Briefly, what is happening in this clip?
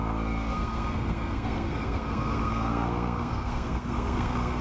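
Motorcycle engine under way: the revs climb and fall back at each gear change.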